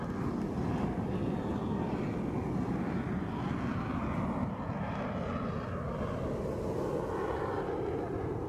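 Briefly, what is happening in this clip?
Aermacchi MB-339 jet trainers of the Frecce Tricolori flying a display, their Rolls-Royce Viper turbojets making a loud, continuous roar. The roar swells and sweeps slowly up and down in pitch as the jets manoeuvre past.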